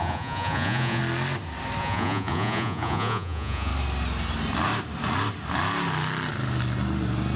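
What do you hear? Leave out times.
Monster truck engine revving hard over and over.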